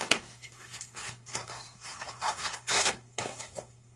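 A small cardboard supplement box being opened by hand and a blister pack of capsules pulled out: a run of short rustles, scrapes and clicks of card and plastic, the loudest about three seconds in.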